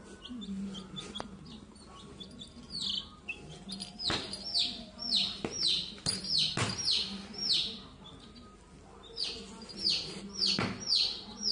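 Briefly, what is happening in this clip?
A baby chick peeping over and over.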